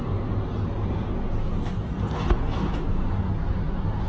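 A military truck driving past on the road, its engine a steady low rumble.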